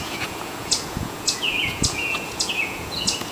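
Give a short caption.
Outdoor birdsong.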